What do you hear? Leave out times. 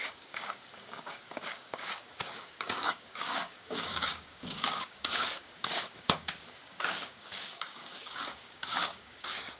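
Hand work making a steady run of short scraping strokes, one after another.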